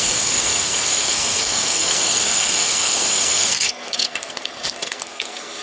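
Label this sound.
cordless drill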